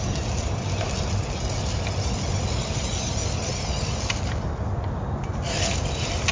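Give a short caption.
1/12-scale FMS Toyota FJ45 RC crawler driving over loose pebbles: its electric motor and drivetrain run with a steady hiss.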